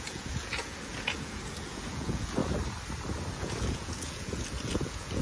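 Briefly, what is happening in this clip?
Wind buffeting the phone's microphone: an uneven low rumble that rises and falls in gusts.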